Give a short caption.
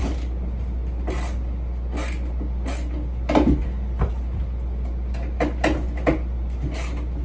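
Scattered knocks and clicks of hand assembly work, a screwdriver and slatted enclosure panels being handled.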